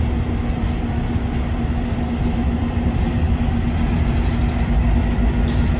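EMD GP9 diesel locomotive's 16-cylinder two-stroke 567 engine running steadily as it moves a string of hopper cars, a low rumble with a steady hum.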